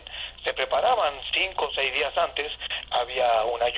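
A person talking without pause, the voice thin and narrow as if heard over a telephone line.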